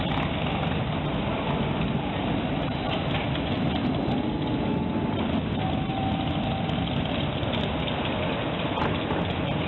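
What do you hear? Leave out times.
Loud, steady street din of motorcycle engines running and passing, with crowd voices mixed in.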